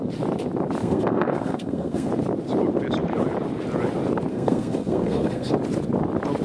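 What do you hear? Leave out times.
Wind buffeting the microphone.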